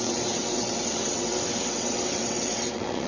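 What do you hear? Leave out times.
A steady fan hum runs throughout.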